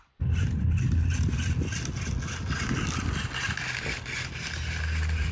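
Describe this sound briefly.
Small electric RC drift car with traction control switched on, driving on a wet road: its motor and tyres sound over a low, uneven rumble.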